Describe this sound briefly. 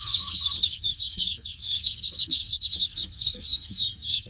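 Dozens of day-old chicks peeping nonstop, a dense chorus of short, high, downward-sliding cheeps.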